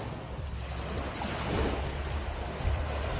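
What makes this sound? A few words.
ocean waves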